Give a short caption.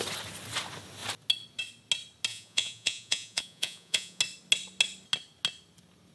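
A metal tent stake being hammered into the ground.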